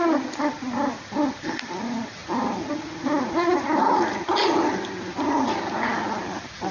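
Puppies play-growling while they wrestle, a busy string of short growls and grunts that rise and fall and break off again and again. A sharper, louder cry stands out about four seconds in.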